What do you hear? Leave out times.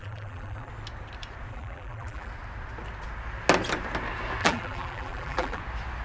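Several sharp knocks and clicks against a car's sheet-metal body, small parts being set down on the trunk lid.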